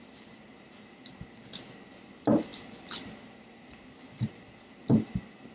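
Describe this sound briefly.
Glue stick being rubbed over construction paper on a wooden table.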